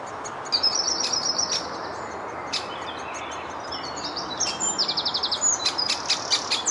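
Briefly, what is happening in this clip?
Great spotted woodpecker nestling begging for food.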